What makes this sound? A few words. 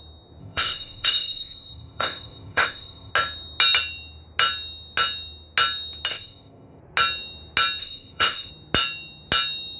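hammer on anvil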